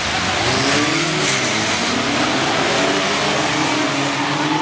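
A pack of BriSCA F2 stock cars racing through a bend, several engines revving at once, their notes rising and falling and overlapping.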